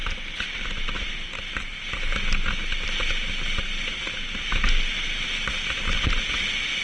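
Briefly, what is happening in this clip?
Mountain bike descending a dirt and gravel singletrack, picked up by a helmet-mounted camera: steady tyre and trail noise with occasional sharp knocks and rattles from the bike over bumps.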